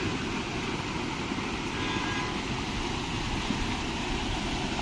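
River water rushing, a steady noise, with faint voices of people in the background.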